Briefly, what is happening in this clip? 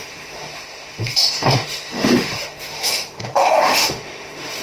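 Eating rice and chicken by hand: fingers mixing and scooping rice on a metal plate, with irregular short clinks and scrapes against the plate and mouth sounds of eating.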